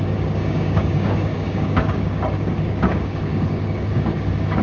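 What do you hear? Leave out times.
Indesit IDC8T3 condenser tumble dryer running: a steady hum from the motor and turning drum, with irregular light clicks and knocks scattered through it.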